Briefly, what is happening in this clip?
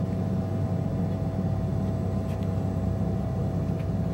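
Steady cabin drone of a Tupolev Tu-134B-3 airliner on the ground before takeoff.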